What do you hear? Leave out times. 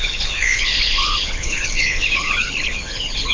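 A run of animal calls.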